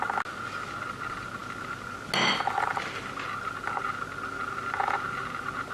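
A metal spreading knife clinks once, sharply and with a brief ring, against tableware about two seconds in. Short spells of light scraping follow as the knife spreads buttercream over a sponge roll cake.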